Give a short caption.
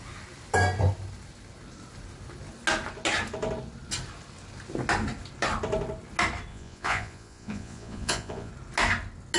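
Metal spoon stirring chicken curry in a stainless steel pan, clinking and knocking against the pan's sides.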